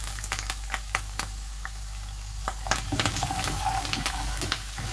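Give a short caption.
Hot oil sizzling in a pan, with frequent sharp pops, as a tempering of cumin, mustard seeds, chana dal and urad dal fries with freshly added chopped ginger.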